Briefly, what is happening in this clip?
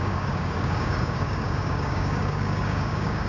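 AEC RT double-decker bus's 9.6-litre diesel engine pulling away and running along the road, heard from the upper deck.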